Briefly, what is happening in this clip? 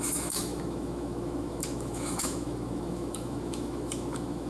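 Scattered sharp clicks and clinks of eating boiled blue crabs by hand: a metal spoon knocking in a ceramic dipping bowl and crab shell being cracked and picked apart, over a faint steady hum.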